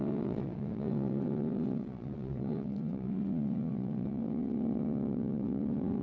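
Ford Mustang Dark Horse's 5.0-litre V8 running hard under load through the manual gearbox. Its pitch drops about a second in and dips again around two and a half seconds, then holds fairly steady.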